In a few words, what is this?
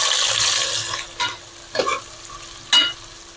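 frying onions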